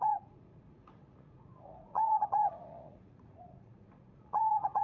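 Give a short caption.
Zebra dove (perkutut) cooing over and over.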